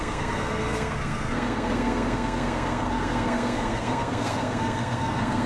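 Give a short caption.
A John Deere tractor's diesel engine running steadily.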